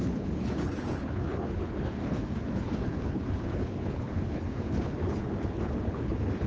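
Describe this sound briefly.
Freight cars of a passing train rolling by at close range: a steady low rumble of steel wheels on the rails.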